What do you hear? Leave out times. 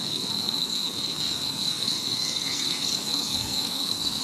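An insect trilling steadily in a fast, unbroken, high-pitched pulse.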